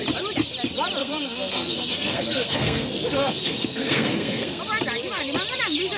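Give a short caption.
A large mass of baby chicks peeping without pause, a dense high-pitched chirping, over a crowd of people talking, with a few knocks and clatters from baskets and boxes being handled.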